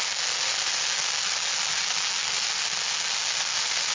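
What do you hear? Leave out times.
A row of ground-fountain fireworks spraying sparks with a steady, even hiss.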